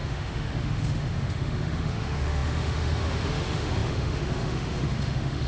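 Street traffic: a motor vehicle's engine running nearby, a steady low rumble that swells a little partway through.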